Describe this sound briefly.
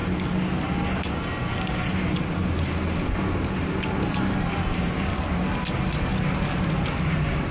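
Scattered small sharp clicks and taps of a die-cast toy truck's plastic cargo-box side panel being handled and fitted back on.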